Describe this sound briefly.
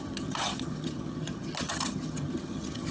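Plastic layers of a Fisher cube, a shape-shifting 3x3 twisty puzzle, clicking and scraping as they are turned in quick moves, in short irregular bursts.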